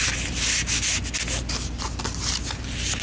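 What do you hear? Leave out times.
Paper pages and tucked cards of a handmade journal rustling and sliding as they are turned and pulled out by hand.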